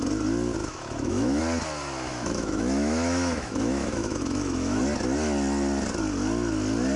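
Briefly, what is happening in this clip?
Off-road dirt bike engine, heard close up from the rider's own bike, running under way on a trail.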